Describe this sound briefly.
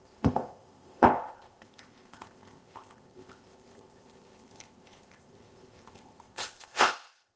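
A kitchen knife cutting through a raw onion onto a plastic cutting board: a few crunchy cuts and knocks.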